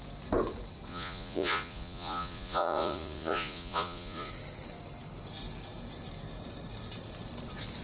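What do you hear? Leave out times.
Food sizzling in a hot frying pan while a utensil stirs and scrapes it, with short knocks against the pan now and then.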